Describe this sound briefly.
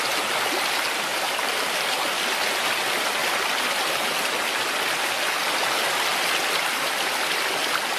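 Small waterfall pouring over rocks into a shallow stream: a steady, unbroken splashing rush of water.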